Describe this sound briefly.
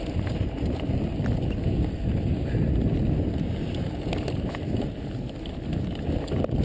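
Mountain bike riding fast over a dirt singletrack, heard from a camera on the rider: wind buffeting the microphone and tyres rolling over dirt, with rattles and knocks from the bike over bumps.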